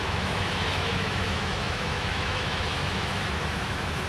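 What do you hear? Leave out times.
Steady low rumble of a metre-gauge diesel locomotive drawing slowly into the station, heard through a constant background of outdoor noise.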